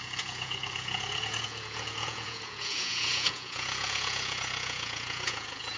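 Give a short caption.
Diesel engines of a Ford 6610 tractor grab loader and a sugarcane truck running steadily at low revs, as the truck moves off.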